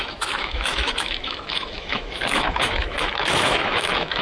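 Clear plastic bag crinkling and rustling as it is handled and opened: an irregular run of sharp crackles, with a louder rustle a little past three seconds in.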